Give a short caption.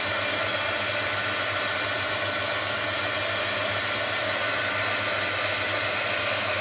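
Handheld heat gun running steadily: a constant blowing noise with a faint steady whine. It is warming encaustic beeswax just enough to smooth out the brush strokes without fully melting it.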